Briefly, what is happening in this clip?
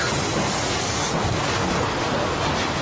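Steam locomotive No. 63601, an ex-Great Central O4 class 2-8-0, passing at close range with its steam hissing steadily and the train rumbling on the rails.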